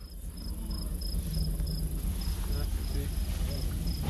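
A cricket chirping in an even high-pitched pulse, about three chirps a second, over a steady low rumble, with a brief louder bump near the end.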